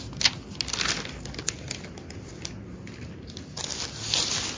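Newspaper pages rustling and crinkling as the paper is handled and turned, in a few irregular bursts of crisp paper noise with the odd sharp crackle.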